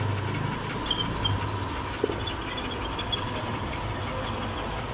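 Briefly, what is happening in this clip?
A Rottweiler breathing and rustling close to the microphone while a hand strokes its head, with low rumbles and a few small clicks over a faint steady hum.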